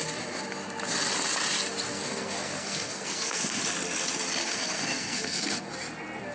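Crunching and scraping in packed snow from footsteps and a plastic snow shovel, with a sharp knock about five and a half seconds in.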